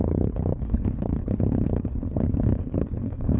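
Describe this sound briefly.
Road bicycle riding over cobblestones, heard through a handlebar-mounted GoPro Hero Session. A constant dense rattle and clatter over a steady low rumble.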